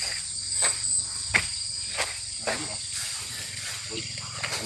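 Insects chirring in a steady, high-pitched drone, with a few light knocks scattered through.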